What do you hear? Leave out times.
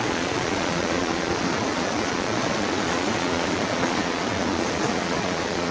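River water rushing past, a steady, even noise.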